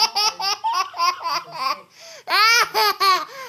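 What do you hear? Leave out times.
Toddler laughing hard in long runs of quick, rapidly repeated high-pitched laughs.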